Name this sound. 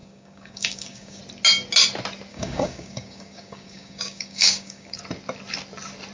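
fork and plate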